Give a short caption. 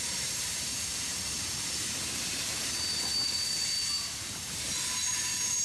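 Freight train of tank cars and covered hoppers rolling past on a curve, the wheels squealing in several high, steady tones over the rumble of the cars.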